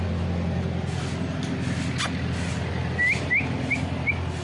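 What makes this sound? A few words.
vehicle engine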